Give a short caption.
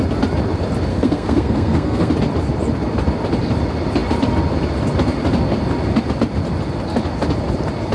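Narrow-gauge toy train carriage running along the track, heard from on board: a steady rumble of wheels on rail, with continual irregular clatter and rattling.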